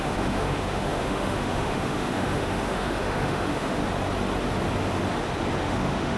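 Loud, steady rushing noise with a low hum underneath: workshop background machinery or ventilation running. It does not rise, fall or break.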